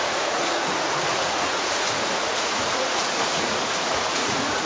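Steady wash of splashing water from a swimmer's front-crawl strokes in an indoor swimming pool, under an even hiss.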